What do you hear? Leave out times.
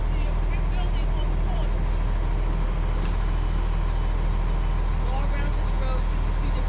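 Diesel engine of a 2000 Freightliner FLD 112 semi truck idling steadily, heard from inside the cab, under people talking in low voices.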